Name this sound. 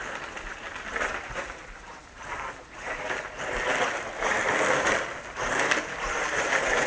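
gravel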